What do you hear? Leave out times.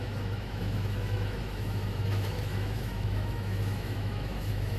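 Steady low mechanical hum of a running motor or engine.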